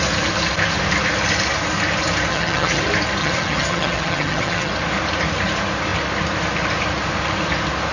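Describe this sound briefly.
Whole fish frying in hot oil in a pan: a steady sizzle with many small crackles.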